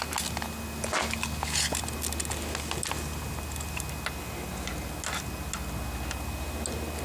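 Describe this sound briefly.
Scattered, irregular clicks and light taps of hand and camera handling around an open amplifier chassis and a tape measure, over a steady low hum.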